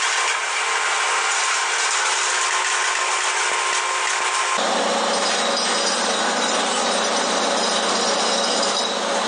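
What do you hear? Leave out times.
Robotic flux-cored arc welding on a steel pipe-and-flange joint: a steady crackle and sizzle of the arc.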